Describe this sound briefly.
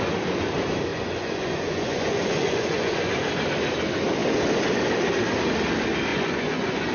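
Freight train cars rolling past: a steady, loud noise of steel wheels running on the rails.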